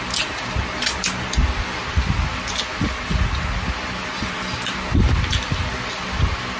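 Close-miked eating of chicken feet by hand: wet mouth clicks, sucking and chewing, with irregular sharp little clicks and soft low thuds, the loudest a little after the five-second mark.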